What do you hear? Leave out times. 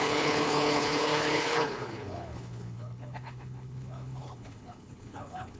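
Off-road 4x4's engine held at high revs as it climbs through deep mud.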